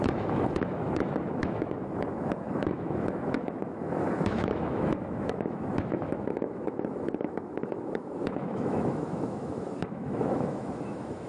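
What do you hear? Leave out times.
Fireworks display.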